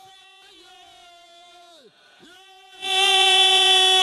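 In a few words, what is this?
voices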